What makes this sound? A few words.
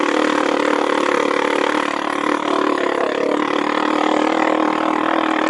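vehicle engine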